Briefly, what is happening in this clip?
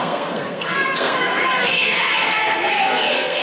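A basketball being dribbled on a hardwood gym floor during a game, with short bounces among players and spectators calling out and talking, echoing in a large gym.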